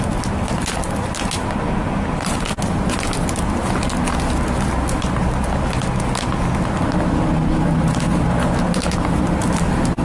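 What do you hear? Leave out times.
Plastic snack pouch crinkling and crackling as it is held and turned over in the hands, in irregular bursts of small crackles.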